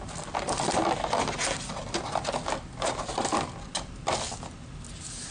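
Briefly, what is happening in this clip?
Plastic shrink-wrap tearing and crinkling as it is stripped off a trading card box.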